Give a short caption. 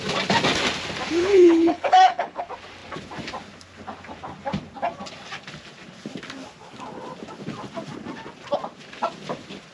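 Chickens clucking and calling inside a wooden coop.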